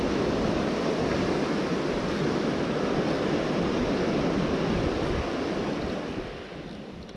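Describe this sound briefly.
Ocean surf breaking and washing up the beach, mixed with wind buffeting the microphone.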